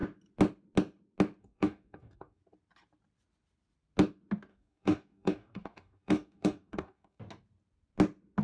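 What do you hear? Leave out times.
Hammer tapping a steel punch to drive the collapsed drum bearing out of an Indesit Innex washing machine tub.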